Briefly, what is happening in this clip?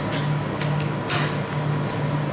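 Metal spatula scraping and knocking on a frozen steel ice-cream plate as the ice cream is rolled up and scraped off, with a run of sharp clicks and taps.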